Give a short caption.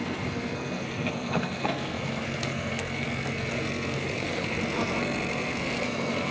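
JCB 3DX backhoe loader's diesel engine running steadily while the backhoe digs soil.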